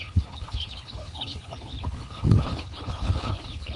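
Chicks peeping: many short, faint, high cheeps scattered throughout. Under them are low rustles and bumps from an arm moving about in the wooden coop.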